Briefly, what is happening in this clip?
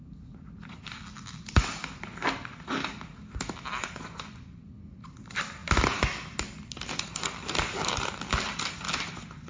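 Thin plastic wrap crinkling and rustling in irregular bursts as it is peeled off a laptop by hand, with short pauses and a couple of soft knocks.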